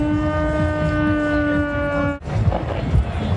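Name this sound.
fireworks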